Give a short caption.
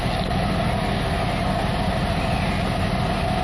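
Locomotive engine idling steadily, a continuous low mechanical hum with a few steady tones above it.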